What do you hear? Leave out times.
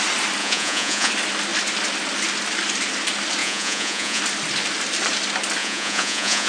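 Steady rain falling on wet ground, with scattered sharp ticks of drops or drips.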